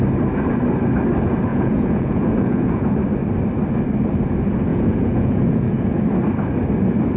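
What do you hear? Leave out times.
Passenger train running along the line, heard from inside a PT INKA-built coach: a steady, loud rumble of the wheels on the rails.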